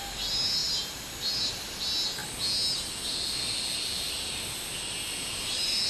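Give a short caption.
Minmin-zemi cicadas (Hyalessa maculaticollis) in the tree singing their repeated pulsing 'min-min-min' phrases.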